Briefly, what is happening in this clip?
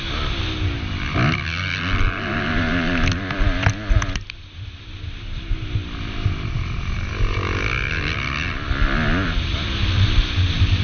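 Motocross dirt bike engine heard from the rider's helmet, revving hard with its pitch climbing and falling again and again as it is ridden round a dirt track.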